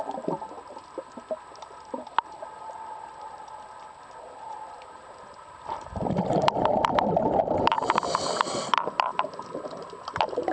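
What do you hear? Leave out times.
Muffled underwater sound through the camera housing.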